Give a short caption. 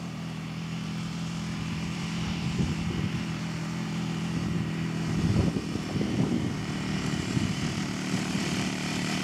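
Quad bike engine running steadily as the ATV drives across the field, growing louder as it comes closer.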